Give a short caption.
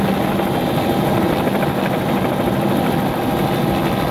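Steady hum and whine of a multirotor drone's electric motors and propellers, heard through the camera it carries.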